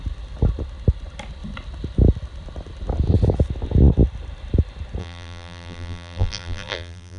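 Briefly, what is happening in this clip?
Irregular low thumps and knocks from hands handling a Baofeng handheld radio and its coax, with a few small clicks.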